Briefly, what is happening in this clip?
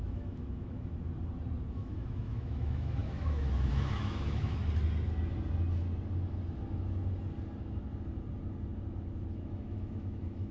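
City bus engine running with a steady low rumble, heard from inside the passenger cabin as the bus creeps along in traffic.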